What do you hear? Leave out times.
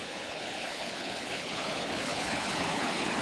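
Ocean surf breaking and washing up a sandy beach in slow surges.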